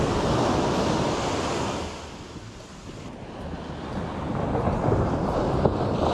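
Small waves breaking and washing up a sandy beach, with wind buffeting the microphone. The surf dies down about two and a half seconds in, then builds again.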